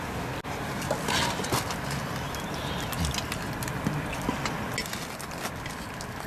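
A spoon clinking and scraping against a metal pot and plate while eating, a handful of short sharp clinks with the sharpest about five seconds in, over a steady background hiss.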